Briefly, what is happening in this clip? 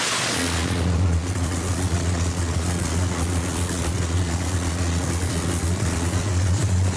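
ProCharger-supercharged Noonan 565ci Hemi V8 in a drag Camaro running on a hub dyno: held at a steady engine speed with a couple of short rises.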